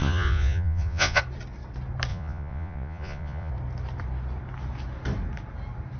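Footsteps over a floor littered with broken plywood, drywall and insulation: scattered sharp knocks and crunches about once a second, over a steady low hum.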